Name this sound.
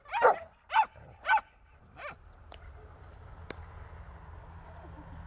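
dog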